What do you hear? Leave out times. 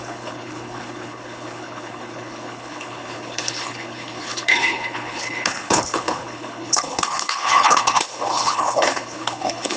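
Kitchen work: dishes and utensils clinking and knocking.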